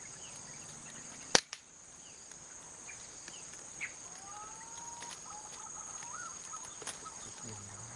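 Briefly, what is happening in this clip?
Tropical forest ambience: a steady high-pitched insect drone.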